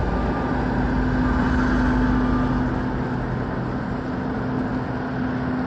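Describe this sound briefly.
Gusty wind and rain shower noise with a steady low engine hum from a nearby vehicle underneath.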